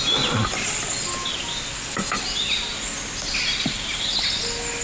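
Birds chirping on and off over a steady high insect drone, with one sharp knock about two seconds in.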